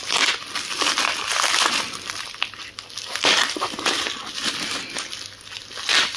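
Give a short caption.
Plastic bubble wrap crinkling and rustling as it is cut open with a knife and unwrapped by hand, with three sharp, louder crackles spread through it.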